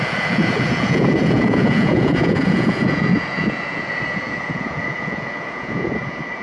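Stadler Flirt electric multiple unit of Koleje Mazowieckie (ER160) at the platform, giving a steady high-pitched whine over an uneven low rumble that is loudest between about a half and two and a half seconds in.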